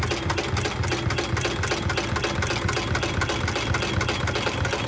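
Seiko SLH-2B 7-class heavy-duty walking-foot sewing machine running at a steady pace, stitching through five layers of heavy webbing, with an even, rapid rhythmic mechanical clatter.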